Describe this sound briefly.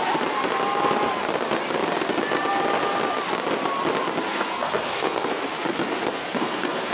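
Aerial fireworks display: a continuous dense crackling and popping of bursting shells. A few brief pitched calls rise over it.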